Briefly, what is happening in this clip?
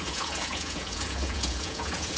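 Jalebi batter frying in hot oil.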